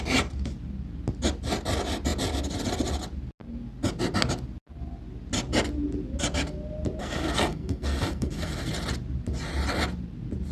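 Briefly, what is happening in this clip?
Graphite pencil scratching on paper in many short, irregular strokes as lines are drawn, with brief pauses between strokes.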